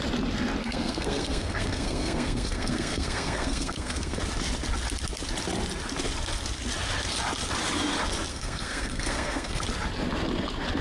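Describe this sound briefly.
Mountain bike being ridden along a dirt trail: a steady rush of tyre and riding noise with frequent knocks and rattles as the bike goes over bumps.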